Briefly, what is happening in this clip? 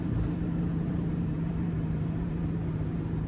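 1958 VW Beetle's air-cooled flat-four engine running steadily.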